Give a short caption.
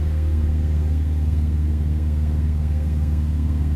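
Cessna Cardinal's single piston engine and propeller running with a steady drone, heard from inside the cockpit.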